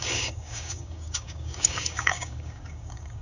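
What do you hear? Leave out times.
Small sharp plastic clicks and brief rustles of fingers handling a wiring connector, pushing a crimped terminal into a new connector body, over a steady low hum.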